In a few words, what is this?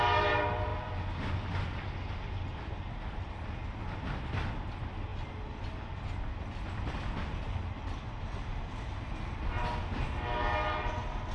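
train horn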